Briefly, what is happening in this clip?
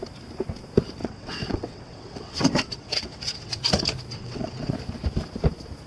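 Metal pipe clamps and bar clamps being handled and tightened: irregular clicks, clanks and rattles of metal on metal and wood, over a faint steady high whine.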